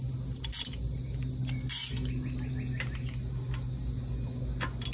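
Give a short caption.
Hand ratchet and socket clicking and clinking in short irregular bursts as a new lower steering-knuckle stud on a Toyota Land Cruiser 80 Series axle is run in and snugged down.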